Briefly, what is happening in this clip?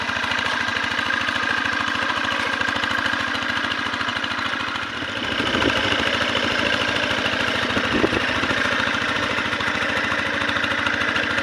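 Single-cylinder diesel engine of a Quick G1000 two-wheel hand tractor running steadily under load as it pulls a plow through wet paddy soil.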